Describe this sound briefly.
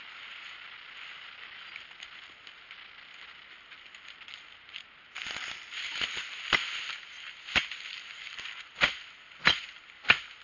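Machete chopping at the base of a small pine sapling.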